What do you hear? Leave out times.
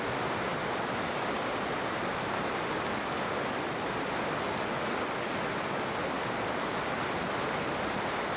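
Steady rush of river water pouring over a shallow rock ledge into whitewater.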